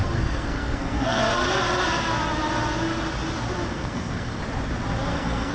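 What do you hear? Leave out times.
EMAX Nighthawk Pro 280 racing quadcopter on DAL 6040 props buzzing overhead, the pitch rising and falling as the throttle changes.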